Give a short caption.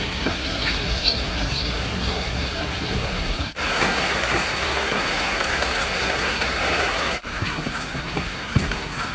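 Steady rain falling, with scattered sharp ticks of single drops.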